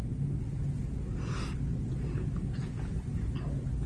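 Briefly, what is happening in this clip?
Steady low background rumble.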